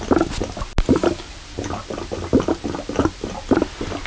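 Water-filled S-shaped airlocks on buckets of fermenting sugar wash bubbling in irregular little pops and glugs, as carbon dioxide from the yeast pushes through the water: the sign of active fermentation. A single sharp click about a second in.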